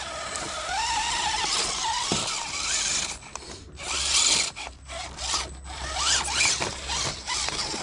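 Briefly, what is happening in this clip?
Electric motor and gears of an Element RC Enduro12 1/12-scale trail truck whining, rising and falling in pitch with the throttle as it crawls over rock.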